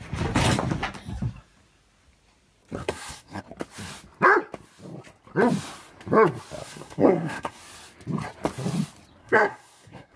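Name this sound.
dog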